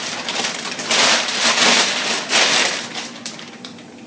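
Large plastic shopping bag rustling and crinkling as it is unfolded and shaken open by hand, with three louder swishes about a second apart, then dying away.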